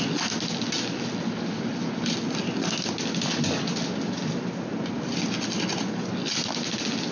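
Dry cat food pellets clicking and skittering across a ceramic tile floor, three sharp clicks with light pattering between them, while a cat scampers after them.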